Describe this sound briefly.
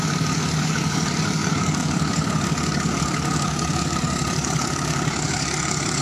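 ALCO diesel locomotive engine working hard under load as it hauls a train, a loud, steady rhythmic throb of exhaust beats, while the locomotive pours out black smoke.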